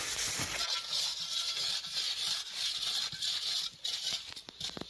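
Gloved hand scraping and brushing loose soil away from the root flare of a pine trunk, an irregular gritty rustle, with a few sharp clicks near the end.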